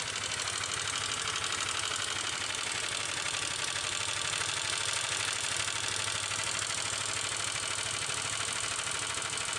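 Yamaha Aerox scooter's single-cylinder four-stroke engine idling with its body panels off. It runs with a steady fast rhythm and swells a little around the middle. Its rough knock is likened to piston slap, a sign of a worn piston.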